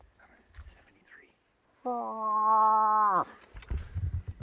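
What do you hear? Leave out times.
A bow shot at a bull moose.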